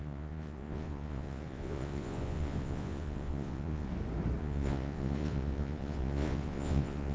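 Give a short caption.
V3A-93 tram running along the track, heard from inside.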